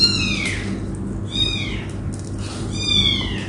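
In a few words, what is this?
animal call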